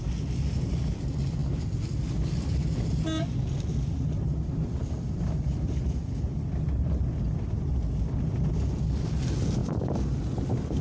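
Car engine and tyre noise heard from inside the cabin while driving, a steady low rumble. A short horn beep sounds about three seconds in.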